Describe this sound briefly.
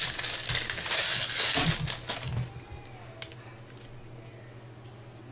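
Foil trading-card pack wrappers being torn open and crinkled by hand.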